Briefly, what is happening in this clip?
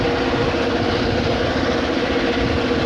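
Conrail diesel-electric freight locomotives working under throttle as the train pulls away, a steady engine drone with a constant hum in it.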